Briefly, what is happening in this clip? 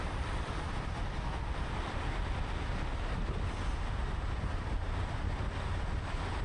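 Loud, steady wind noise buffeting the microphone, with a deep low rumble under a rushing hiss.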